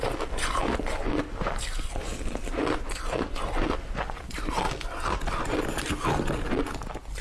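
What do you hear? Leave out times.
Ice chunks coated in matcha and milk powder being bitten and chewed close to a clip-on microphone: a steady run of hard, irregular cracks and crunches.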